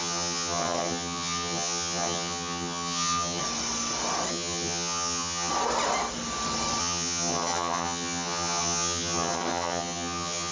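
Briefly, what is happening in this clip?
Dyson V11 cordless stick vacuum running on carpet with a steady whine, its pitch held even as it is pushed about.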